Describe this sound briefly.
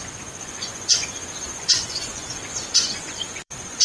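Female chestnut-capped blackbird (garibaldi) calling over and over.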